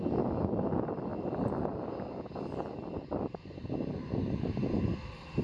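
Airbus A320-family airliner's jet engines running on the runway: a loud, rough rumble with a thin steady whine high above it.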